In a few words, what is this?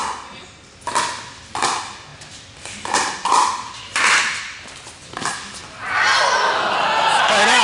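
pickleball paddle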